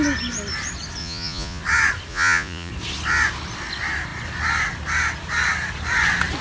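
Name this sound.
bird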